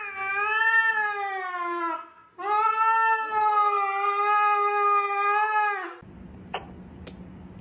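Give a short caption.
Ginger cat yowling at a dog through a glass door: two long, loud, wavering calls.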